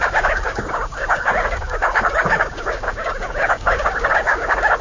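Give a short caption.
A flock of sandgrouse calling together: a dense, continuous chorus of guttural, croaking calls from many birds.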